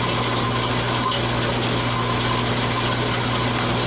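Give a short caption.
Aquarium water circulating: a steady rushing with a low pump hum beneath it, and two brief faint clicks.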